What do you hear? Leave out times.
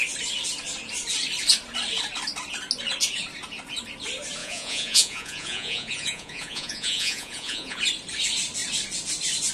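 Budgerigars chattering: a dense, fast warble of high chirps and sharp squawks, the chatter of a budgie pair mating.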